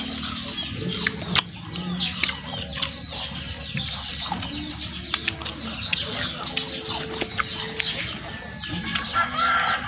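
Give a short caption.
Chickens clucking and small birds chirping in short, quick calls.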